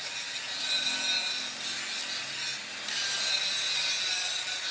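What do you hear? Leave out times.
Large handheld angle grinder with an abrasive disc cutting into thick steel: a continuous grinding noise over the motor's whine.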